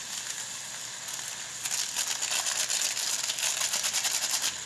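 A sachet of powdered rice seasoning crackling and rustling in rapid little clicks for about three seconds as it is shaken out over the rice and vegetables in the pot.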